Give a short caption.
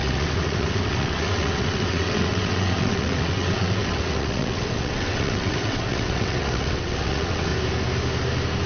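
Mercedes-Benz O405 city bus's diesel engine running under way, heard from inside the passenger cabin.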